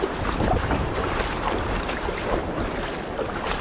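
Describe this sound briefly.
Wind buffeting the microphone, a low rumble that eases off mid-way, over shallow seawater lapping and sloshing with small splashes.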